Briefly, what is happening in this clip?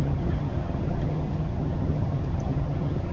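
Inside the cab of a DAF XF 510 truck at road speed: the PACCAR MX-13 straight-six diesel runs with a steady low drone, mixed with tyre and road noise.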